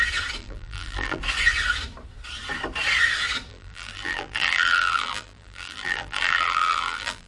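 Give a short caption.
Hand plane shaving a walnut rail, pushed in about eight strokes with short pauses between, each a rough hissing cut, to level the rail flush with its post.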